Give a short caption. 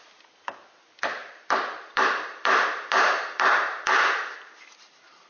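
Sharp knocks of a putty knife being driven into the glue joint between a turned cedar piece and its glue block on the lathe, breaking it loose. About a dozen strikes, each with a short ringing tail: a few light ones.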